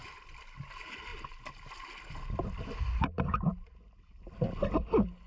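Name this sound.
water splashing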